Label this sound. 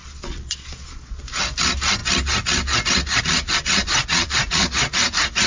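knife on wood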